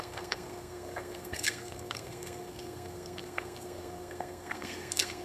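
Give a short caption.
A person eating fettuccine alfredo up close: chewing and sucking in strands of pasta, with scattered wet mouth clicks and smacks. A steady low hum runs underneath.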